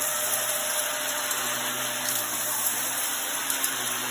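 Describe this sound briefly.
Hoover upright vacuum cleaner running steadily, its motor hum under a constant rush of air as it sucks fine dirt and sand off a rug.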